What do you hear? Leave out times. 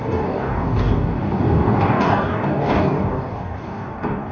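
Metal serving hatch of a vintage coffee van being pushed up and set open: knocks and clatter over a steady rushing noise.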